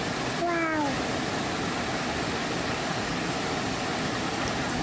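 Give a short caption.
Shallow stream water running steadily over stones, with a small waterfall.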